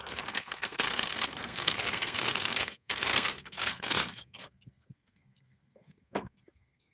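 Plastic bag of wheat flour crinkling and rustling as it is shaken and emptied into a bowl, with the flour pouring out, for about five seconds. Then a few scattered light clicks and taps.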